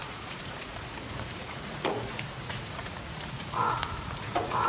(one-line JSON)
{"title": "rain on roof and trees - rain on tin roof and trees", "description": "light summer rain, tin roof, trees.\nstafsäter recordings.\nrecorded july, 2008.", "latitude": "58.31", "longitude": "15.67", "altitude": "115", "timezone": "GMT+1"}